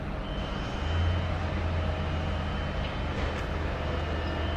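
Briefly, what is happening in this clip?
A large vehicle's engine runs steadily.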